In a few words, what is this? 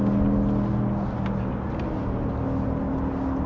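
engine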